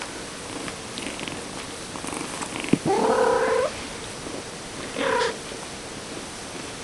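Five-week-old kittens playing, with two cat mews: a long one about three seconds in, just after a sharp click, and a shorter one about five seconds in.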